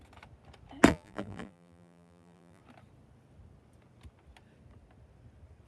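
Handling noise: a few sharp clicks and knocks, the loudest about half a second in, then only faint scattered ticks.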